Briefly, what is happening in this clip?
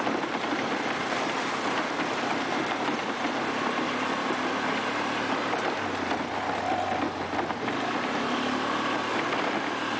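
ATV (quad) engine running steadily at a cruising speed, heard from on board the moving machine; its pitch stays nearly level throughout.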